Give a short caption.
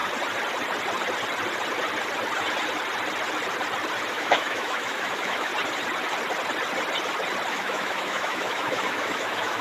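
Steady, even hiss of room noise with a few faint clicks.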